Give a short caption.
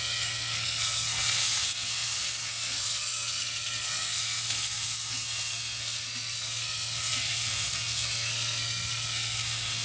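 Fried pork ribs, onion and pineapple chunks sizzling in a stainless steel saucepan as they sauté, a steady hiss over a low steady hum.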